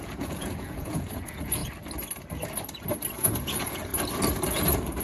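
Wind rumbling on the microphone, with scattered knocks of footsteps on the wooden log rungs of a playground chain bridge.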